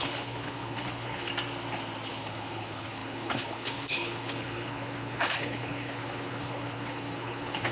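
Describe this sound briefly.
Kubota K008 mini excavator's diesel engine running steadily, with sharp metallic clanks and knocks scattered through it as the steel bucket digs and pries at a bush's root ball.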